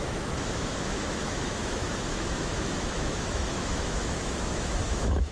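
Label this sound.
river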